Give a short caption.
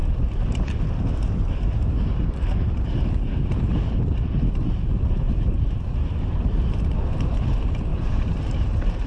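Steady wind rush and low rumble buffeting an action camera's microphone on a downhill mountain bike descending at speed, with the knobby tyres rolling over dry dirt. Scattered sharp clicks and rattles from the bike come through the noise.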